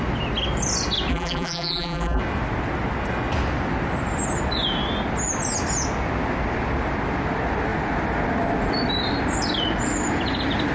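European robin singing: three short phrases of thin, high, warbling notes a few seconds apart, over a steady low background rumble.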